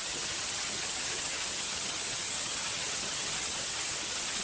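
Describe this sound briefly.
Steady, loud, unchanging hiss of rushing air on a camera mounted under the wing of a small plane in flight, with no engine note standing out.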